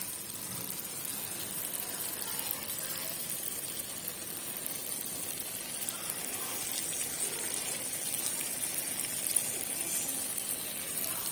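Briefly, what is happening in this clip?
A tomato-based meat curry sizzling steadily in hot oil in a non-stick pan.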